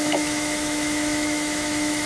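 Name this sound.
electrical hum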